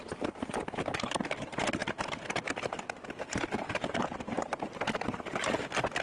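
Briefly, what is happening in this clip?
Irregular clicks and knocks of plastic and metal parts being handled at a 2013 Chevrolet Silverado's opened steering column, during a gear selector replacement.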